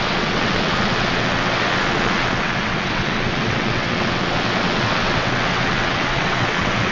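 Small waves washing in on the shore, a loud, steady rush of noise with no breaks.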